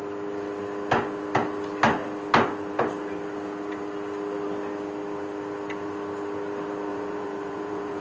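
Five sharp, hard knocks in quick succession, about two a second, starting a little over half a second in, over a steady droning hum.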